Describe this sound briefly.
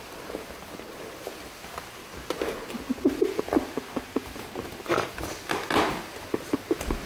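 Flat mop sliding over a hardwood floor with a puppy riding on its pad.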